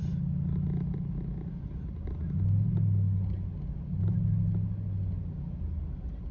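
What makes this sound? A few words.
car engine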